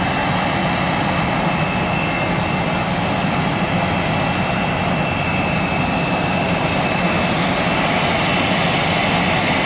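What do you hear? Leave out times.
Twin Rolls-Royce AE 3007 turbofans of an Embraer ERJ-145 regional jet whining steadily at taxi power.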